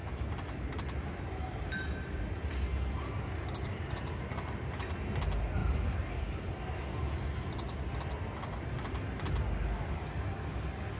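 Steady casino-floor din with a low rumble, broken every couple of seconds by clusters of short, high jingling clicks as a video slot machine's reels spin and stop.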